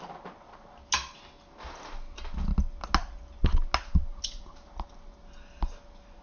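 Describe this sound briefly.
Someone eating soup: a metal spoon clicking against a ceramic bowl.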